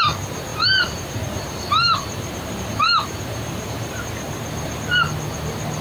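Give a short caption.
Newborn kitten mewing.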